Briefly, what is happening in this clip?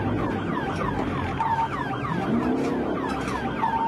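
Police siren on a fast yelp.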